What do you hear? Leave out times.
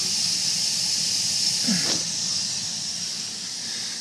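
Gas burners of a Utica steam boiler firing with a steady hiss and a low rumble.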